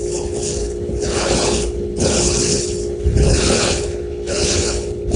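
Rustling and scraping of loose coco husk substrate as a hand digs through a lizard enclosure, in uneven surges about once a second, over a steady low electrical hum.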